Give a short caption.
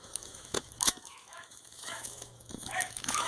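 Plastic wrapping on a DVD box set being picked at and torn off by hand: crinkling and crackling, with a few sharp clicks.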